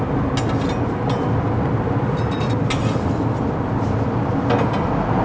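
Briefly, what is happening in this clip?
Metal spatula clinking and scraping on the grill grates of a pellet grill as flour tortillas are slid and flipped over open flame, in scattered clicks, over the grill's steady low hum and rush.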